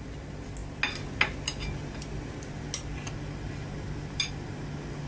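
Bread squares frying quietly in a pan: a handful of sharp ticks and clicks over a low steady hum, the two loudest a little past half a second in and a few fainter ones later.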